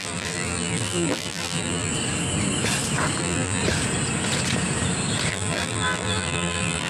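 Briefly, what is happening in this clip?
Steady high-pitched insect drone over outdoor hiss.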